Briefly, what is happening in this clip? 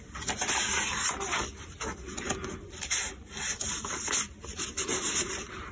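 Stiff coffee-dyed paper and card pages of a handmade junk journal being turned and handled, rustling and sliding in irregular strokes.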